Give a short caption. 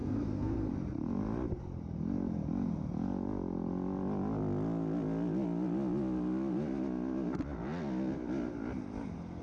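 Motocross bike engine revving hard and dropping back again and again as the rider accelerates, shifts and slows through the track's sections.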